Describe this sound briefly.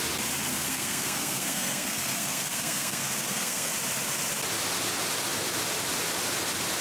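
Waterfall pouring down close by.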